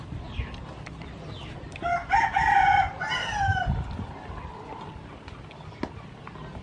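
A rooster crowing once, about one and a half seconds in. The call lasts about two seconds and drops in pitch at the end.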